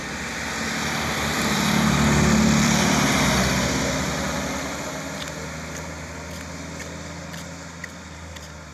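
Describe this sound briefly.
A white van driving past with another vehicle following close behind.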